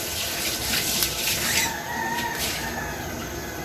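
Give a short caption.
Rooster crowing several times.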